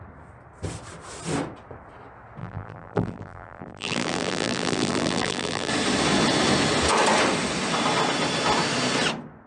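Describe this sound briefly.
Cordless impact driver driving in the mounting bolts of a truck-bed toolbox.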